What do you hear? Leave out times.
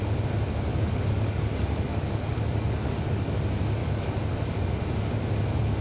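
2011 NABI 40-SFW transit bus, its Cummins ISL9 diesel engine running steadily as heard from on board, a low drone that holds an even pitch and level, with road noise over it.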